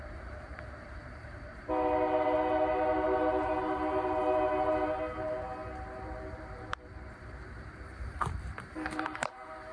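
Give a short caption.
Train horn sounding two long steady blasts.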